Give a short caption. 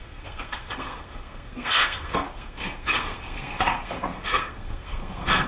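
Metal chandelier frame and hanging chain clinking and knocking as they are handled on a ladder, in scattered short sounds.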